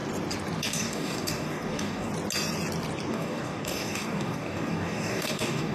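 A spoon and chopsticks clink against a bowl of soup as food is stirred and lifted: a scattered string of short, sharp clinks, loudest about two seconds in and again near the end, over a steady low background hiss.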